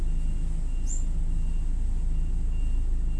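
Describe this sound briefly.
Toyota Coaster BB70 minibus's LPG engine running with a steady low rumble, heard from inside the cabin.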